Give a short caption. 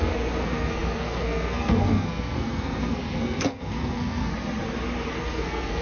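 Running noise of the Sunrise Izumo's 285 series electric sleeper train, heard inside its toilet compartment as a steady low rumble.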